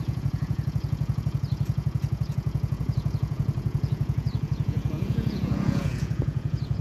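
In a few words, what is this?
engine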